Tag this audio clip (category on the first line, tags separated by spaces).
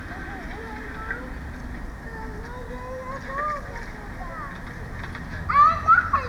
Soundscapes > Nature
phenological-recording raspberry-pi field-recording alice-holt-forest nature soundscape Dendrophone sound-installation artistic-intervention weather-data modified-soundscape natural-soundscape data-to-sound